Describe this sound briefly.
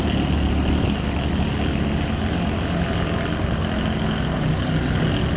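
Motorcycle engine running steadily while riding through the streets, heard from on board with road and wind noise.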